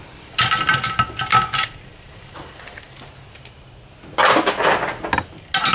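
Loose steel rollers from a transfer case's blind bearing clinking and jangling as they are fished out with a magnet and dropped: a spell of bright metallic clinks about a second in, a rougher rattle a little after the middle, and more clinks near the end.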